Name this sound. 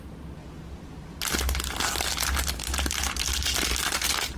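plastic bag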